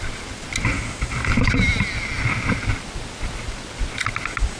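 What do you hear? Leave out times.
Fishing rod and reel handled close to the microphone.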